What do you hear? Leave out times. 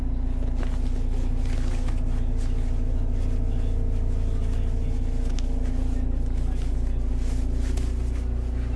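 Hakodate City Transportation Bureau 3000-type tram running along street track, heard from inside the car: a steady low hum with tones from the running gear.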